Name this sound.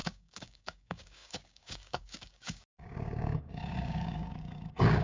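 tiger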